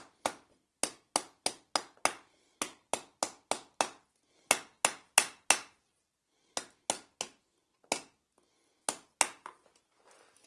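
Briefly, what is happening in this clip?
Hand hammer striking a red-hot steel bar on an anvil, a blacksmith forging the bar.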